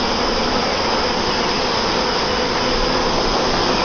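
Honey bees buzzing steadily from an open, crowded hive.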